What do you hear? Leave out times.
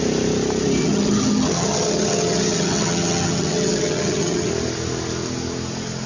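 A motor vehicle engine running steadily.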